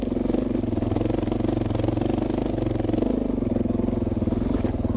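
Suzuki DR-Z400 dual-sport motorcycle's single-cylinder four-stroke engine running under throttle while riding a dirt trail, with the revs dipping briefly a little after three seconds in and then picking back up.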